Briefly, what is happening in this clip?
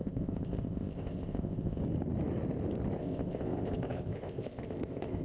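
Mountain bike being ridden over rough trail: a loud, dense low rumble of wind buffeting the microphone and the bike rattling.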